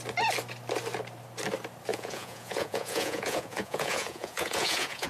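Irregular plastic knocks, clunks and scrapes as a white plastic stacking drawer unit is handled and turned around, busiest in the second half.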